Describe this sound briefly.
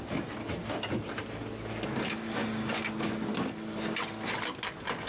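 Screwdriver clicking and scraping against small bolts on a carbon-fibre trim panel, in many short irregular ticks, with a steady hum underneath.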